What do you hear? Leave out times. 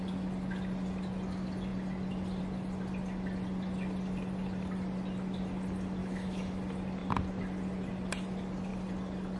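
Steady low hum over an even hiss, with a few light clicks and taps scattered through it.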